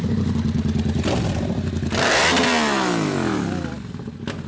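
Yamaha MT-07 parallel-twin engine through a handmade exhaust, idling steadily, then blipped sharply about two seconds in, the revs falling back toward idle over the next two seconds.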